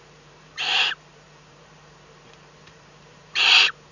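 Eurasian eagle-owl chick giving two short, rasping hisses about a second in and near the end: the begging call of a young eagle-owl in the nest.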